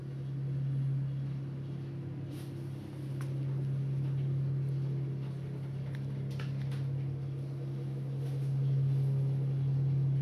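A steady low machine hum that swells and eases a little in loudness, with a few faint clicks.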